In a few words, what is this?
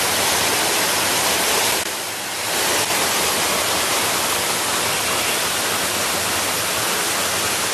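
waterfall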